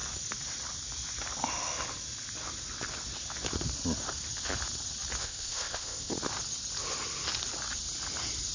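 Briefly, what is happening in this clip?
Footsteps walking on a dirt farm track, an uneven run of soft steps, over a steady high-pitched insect chorus.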